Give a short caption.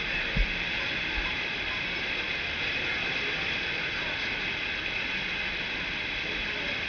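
Steady rush of water gushing out of a water slide's tube and churning in the splash-down runout channel.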